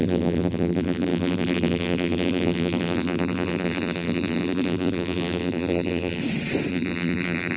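Wind buffeting the microphone: a steady, fluttering low rumble.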